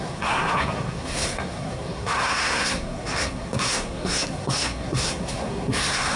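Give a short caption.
Felt-tip markers scratching across paper while colouring in.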